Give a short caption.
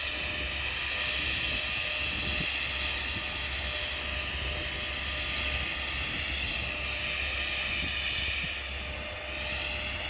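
Boom-mounted rotary tree-trimming saw whining high and steady.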